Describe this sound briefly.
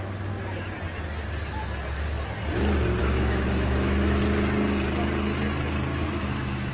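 Grave Digger monster truck's supercharged engine revving hard as it drives the dirt course, its pitch rising and falling.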